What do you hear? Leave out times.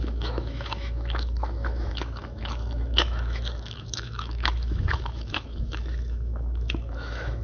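Close-miked chewing and biting of a person eating egg biryani by hand, many small mouth clicks and crunches, with fingers working the rice on a glass plate. A steady low hum runs underneath.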